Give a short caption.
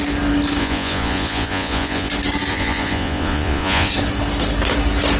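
Bicycle rear hub ratcheting in rapid clicks as the cassette is turned and wiped with a rag.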